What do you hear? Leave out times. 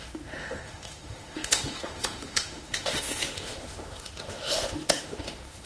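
People chewing and eating at a table, with scattered light clicks of chopsticks against porcelain bowls and plates.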